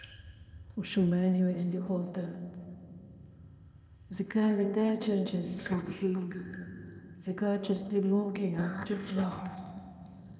chamber cistern, wine cellar, Maribor - water, porcelain bowl, words
reading poem by Dane Zajc, Govori voda
Maribor, Slovenia, 26 November